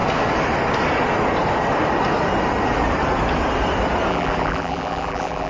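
Outdoor city street noise: a steady rumble and hiss of traffic, with a heavier low rumble that drops away a little before five seconds in.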